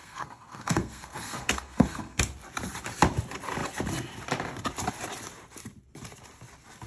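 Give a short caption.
Scissors slitting the packing tape on a cardboard shipping box: scattered snips, scrapes and sharp clicks.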